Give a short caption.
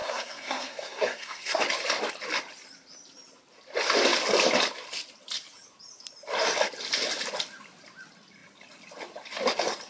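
Portuguese water dog splashing in a shallow plastic wading pool. The splashing comes in four bouts.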